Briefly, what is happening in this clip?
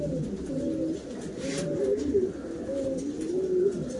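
Fancy pigeons with muffed feet cooing continuously: repeated rising-and-falling coos that overlap, with a few sharp clicks in between.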